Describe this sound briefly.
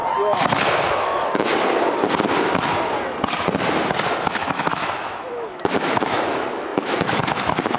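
Fireworks display: shells bursting and crackling in a dense, nearly continuous stream.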